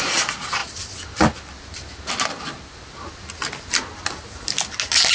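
Trading cards being handled and set down on a table: light rustles and taps, with a sharper tap about a second in and a quick flurry of them near the end.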